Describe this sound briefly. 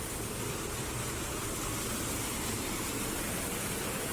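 Water rushing down a small rocky waterfall cascade: a loud, steady roar of falling water.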